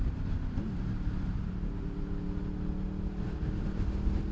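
Honda VFR motorcycle's V4 engine running under way at a steady cruise. Its note dips about a second in, then holds an even pitch.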